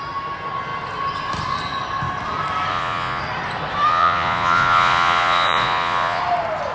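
Volleyball rally: players' calls and spectators' shouting overlap, building to a loud burst of yelling about halfway through, with a few sharp smacks of the ball being hit, all echoing in a large hall.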